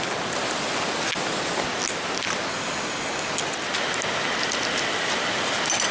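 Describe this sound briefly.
Small wood campfire crackling with scattered sharp pops under a frying pan of eggs.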